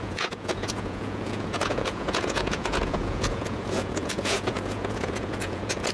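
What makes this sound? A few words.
printer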